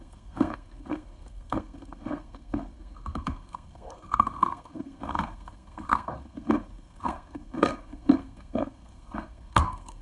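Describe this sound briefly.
Chalk being bitten and chewed close to the microphone.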